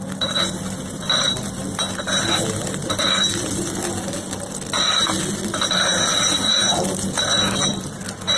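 A metal spoon scraping and tapping around a small metal pan, spreading butter as it melts. The scrapes come irregularly, about eight times, with a faint metallic ring.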